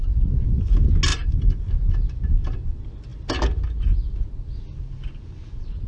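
Small metallic clicks and clinks as a clutch pressure plate and its bolts are handled against the flywheel and a bolt is started by hand, with two louder clinks about one and three seconds in. A low steady rumble runs underneath.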